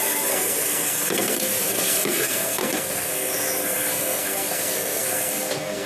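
Steady hiss of room noise, with a handful of sharp clicks and knocks about one to two and a half seconds in.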